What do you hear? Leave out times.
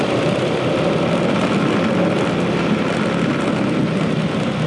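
Motorcycle engine running steadily while riding along a road, with a rushing noise of travel.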